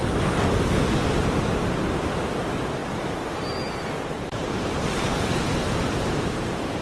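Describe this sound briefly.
Ocean surf: waves breaking and washing in.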